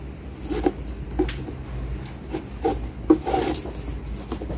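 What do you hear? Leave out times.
Handling noise from a cardboard gift box and its ribbon: irregular scratches, light knocks and rustles as the ribbon is pulled loose and the box is turned over in the hands.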